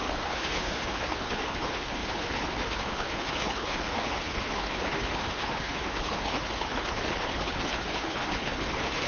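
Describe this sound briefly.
Fast-flowing stream rushing over rocks in whitewater rapids: a steady, even roar of running water.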